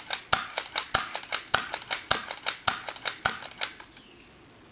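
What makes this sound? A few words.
airsoft gun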